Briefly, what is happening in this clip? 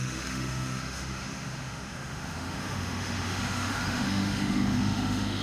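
Road traffic going by: the diesel engine of an approaching Sugeng Rahayu intercity bus running, mixed with passing cars and motorcycles.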